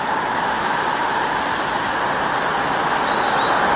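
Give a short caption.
Steady woodland background noise, an even hiss with no distinct events.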